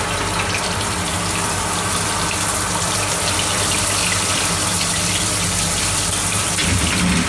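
Shower running: a steady rush of spraying water, briefly a little louder near the end.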